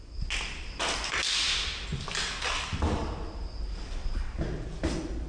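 Irregular knocks and scraping noises, about eight of them, the loudest about one and a half seconds in, over a faint steady cricket trill.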